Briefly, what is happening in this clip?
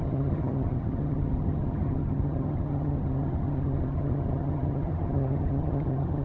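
Motorcycle engine and exhaust running steadily at cruising speed.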